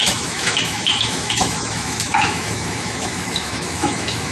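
Hot oil faintly sizzling around potato chunks frying in a pan, with scattered sharp pops and the clicks of metal tongs picking the pieces out; the loudest click comes about two and a half seconds in.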